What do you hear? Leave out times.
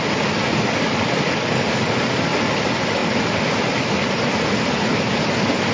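Stream water rushing and splashing over boulders in a small cascade, a steady, unbroken sound.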